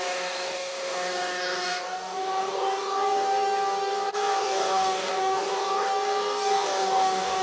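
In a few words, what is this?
jointer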